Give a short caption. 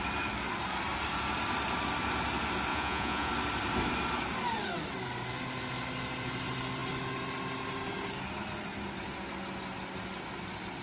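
Mack LR side-loader garbage truck approaching and pulling up, its engine rising and falling in pitch.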